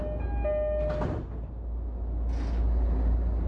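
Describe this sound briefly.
E231-series electric commuter train running, heard from the cab as a steady low rumble. It opens with a short run of pitched beeps.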